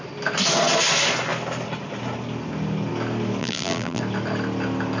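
Freshwater pressure pump on a sailboat running with a steady hum as the water system pressurizes, while water comes out of the galley faucet in short gushes, about a second in and again near four seconds in: running water restored once the manifold was switched to the tank that holds water.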